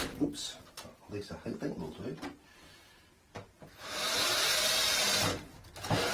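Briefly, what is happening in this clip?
Cordless drill driving screws in short runs.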